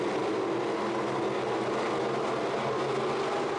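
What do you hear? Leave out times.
A pack of dirt-track sport modified race cars running laps at racing speed, their engines overlapping into one loud, continuous sound. The pitch rises and falls slightly as the cars work through the turns.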